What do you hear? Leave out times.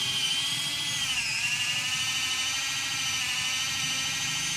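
Small push-button electric mini chopper running with a high motor whine, blending banana slices.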